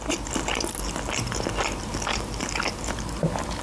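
A mouthful of sushi roll being chewed close to the microphone: a scatter of short, irregular wet mouth clicks.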